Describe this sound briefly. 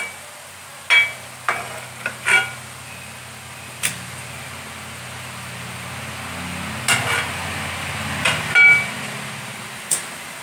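Steel spoon clinking against a pot of boiling pomegranate juice: about a dozen sharp taps, each with a brief metallic ring.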